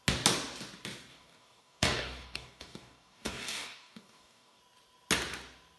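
Plastic wipes canisters being flipped and landing on a ping-pong table and on each other: four sharp knocks, each about a second and a half apart, each dying away quickly.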